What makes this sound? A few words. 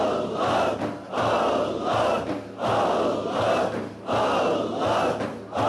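chanting crowd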